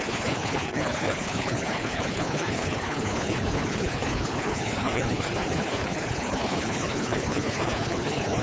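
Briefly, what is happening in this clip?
Floodwater rushing fast across a flooded road under heavy storm rain: a steady, even rushing hiss that does not let up.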